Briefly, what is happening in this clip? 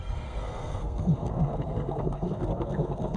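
Scuba diver's regulator breathing heard underwater: long spells of exhaled bubbles gurgling past the microphone.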